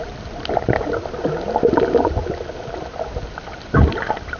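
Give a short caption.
Muffled water noise picked up by a submerged camera, gurgling and rushing, with scattered sharp knocks.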